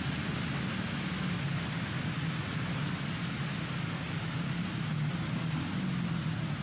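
Steady background noise: an even hiss with a low hum beneath it, unchanging throughout.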